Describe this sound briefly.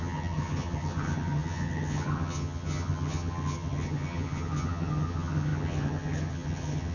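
Glaze brush dabbing and stroking on a porous bisque-fired clay bowl: many short, soft scratchy strokes over a steady low room hum.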